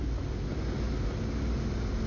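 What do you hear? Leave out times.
Motorcycle riding at speed: the engine runs steadily with its pitch wavering slightly, under heavy wind rush and tyre noise on a camera mounted low by the front fork.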